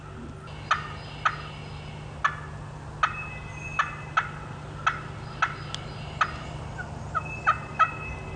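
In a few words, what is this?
turkey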